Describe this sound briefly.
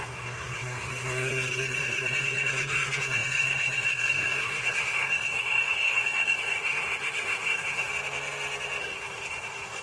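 Snowmobile engine running as the sled drives through the snow.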